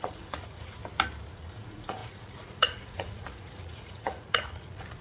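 Wooden spatula stirring minced meat frying in a metal pot, knocking and scraping against the pot's sides at irregular intervals, about every half second to a second, over a low steady hum.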